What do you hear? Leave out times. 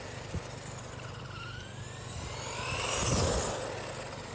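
A 1/12-scale electric RC truck driving back and forth on asphalt. Its motor whines up and down in pitch as it speeds up and slows, with tyre noise.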